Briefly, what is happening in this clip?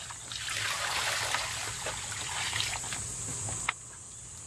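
Water poured from a bucket over a woven salt-filter basket, splashing and trickling through into a stone basin below as brine.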